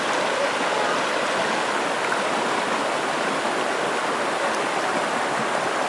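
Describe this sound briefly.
Rocky forest stream flowing over stones: a steady, even sound of running water.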